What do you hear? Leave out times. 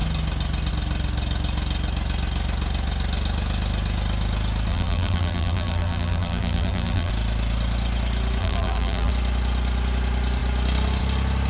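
Ford 3550 industrial tractor's three-cylinder gasoline engine running, with an even rapid pulsing.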